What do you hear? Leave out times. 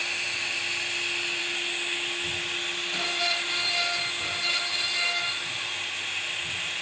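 CNC router spindle running with a steady whine as its bit cuts grooves in a wood panel.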